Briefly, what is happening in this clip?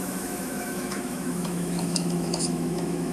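Automatic car wash heard through a glass viewing window: water spraying in a steady hiss over a low machinery hum.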